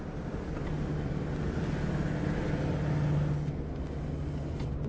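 Cabin noise of a 1975 Cadillac Sedan DeVille cruising at highway speed: a steady low drone from the 500 cubic-inch V8 and the tyres on the road. The drone swells a little in the middle and eases off again.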